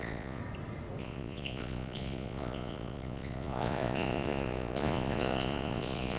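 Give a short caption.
Badminton rackets striking the shuttlecock in doubles rallies, sharp hits at irregular intervals, with players' voices around them in a large hall.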